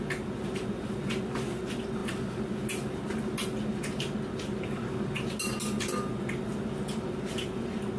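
Chopsticks and utensils clicking against bowls and a pot, with a short run of louder ringing clinks a little past the middle, over a steady low hum.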